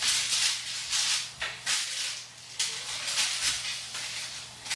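Steak and sausages sizzling on a foil-lined grill pan, the hiss swelling and easing again and again as they are turned with tongs, over a low steady hum. It cuts off sharply near the end.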